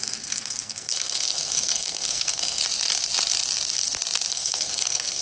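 A sushi roll sizzling in a hot cast-iron skillet: a steady hiss full of small crackles and pops, growing louder about half a second in.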